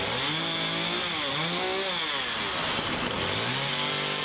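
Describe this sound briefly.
Petrol chainsaw running at high revs while cutting back tree branches. Its pitch drops and climbs again several times as it works.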